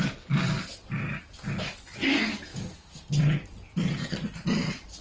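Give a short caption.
Yorkshire terriers, a mother and her puppies, play-fighting and growling in many short bursts.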